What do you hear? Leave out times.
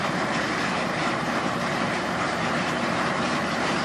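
Steady, dense din of thousands of egrets calling at once as they settle into a roost in the trees.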